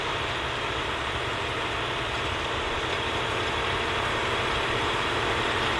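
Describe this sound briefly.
Large farm tractor engine running steadily under load while pulling a field cultivator, slowly growing louder.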